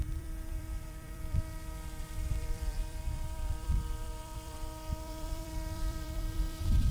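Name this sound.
electric motor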